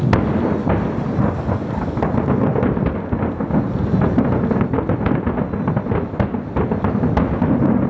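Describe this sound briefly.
Fireworks finale: many aerial shells bursting in a dense, continuous barrage, a steady rumble of booms with many sharp cracks over it.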